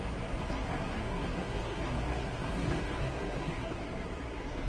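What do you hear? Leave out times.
City bus running, heard from inside the passenger cabin: a steady rumble of engine and road.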